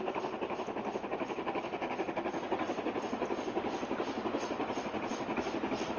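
Steam locomotive working hard as it approaches, its exhaust beating in an even rhythm of about four chuffs a second.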